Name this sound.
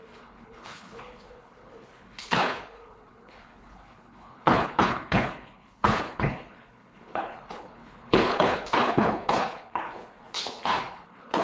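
hammer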